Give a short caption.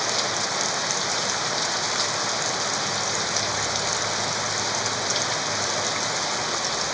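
Recorded nature sounds played back for a speaker sound test.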